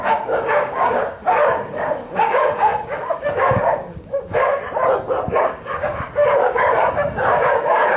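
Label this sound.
dog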